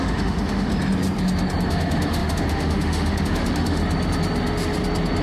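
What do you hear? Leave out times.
Diesel locomotive engine running at a low, steady idle-like rumble as a freight train moves slowly past.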